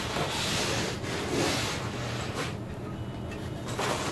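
Rustling and rubbing from hands working in foam packing inside a cardboard box and handling a plastic clip, loudest in the first two seconds, followed by a couple of light knocks.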